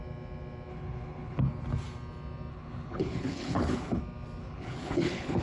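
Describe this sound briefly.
A steady electrical hum.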